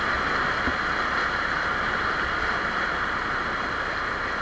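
Rushing whitewater of a river rapid: a steady hiss of moving water that eases slightly toward the end.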